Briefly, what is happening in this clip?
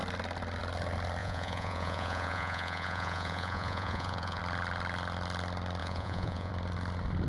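Light helicopter hovering low and turning in place, its engine and rotor making a steady drone.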